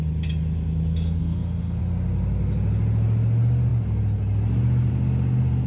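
A motor vehicle's engine running close by: a loud, steady low drone that shifts in pitch about four seconds in.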